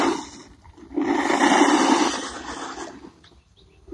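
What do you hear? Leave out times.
Hart 20-volt battery RC truck driving on a dirt road.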